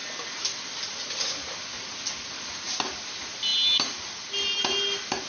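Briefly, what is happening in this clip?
Butcher's knife cutting beef on a wooden log chopping block.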